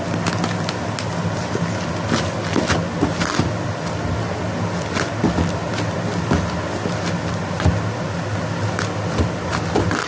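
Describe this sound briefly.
Plastic courier mailer being cut and pulled open with a small serrated knife: irregular crinkles, rustles and sharp clicks of the plastic, with a steady low hum underneath.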